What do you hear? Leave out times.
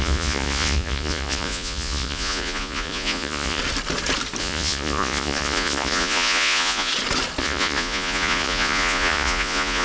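Vitus E Sommet e-mountain bike rolling down a rocky, gravelly trail: tyres crunching over stones and the bike rattling, with frequent sharp knocks, under the rumble of wind on a bike-mounted action camera.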